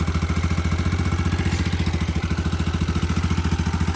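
ATV engine idling steadily, with an even, rapid beat.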